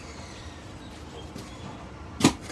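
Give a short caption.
Long-handled shovel digging into soil.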